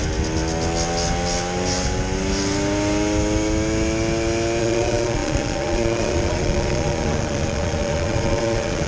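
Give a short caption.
The small 50cc engine of an Uberscoot Evo 2x stand-up gas scooter running under way. Its pitch falls and climbs again several times as the throttle is eased and reopened.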